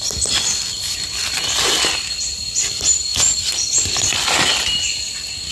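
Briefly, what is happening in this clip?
Bamboo-forest ambience.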